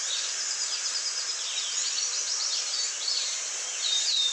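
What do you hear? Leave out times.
Outdoor backyard ambience: many short bird chirps, on and off throughout, over a steady background hiss.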